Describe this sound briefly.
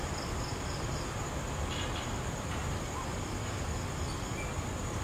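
Night insects, crickets among them, calling faintly over a steady background hiss.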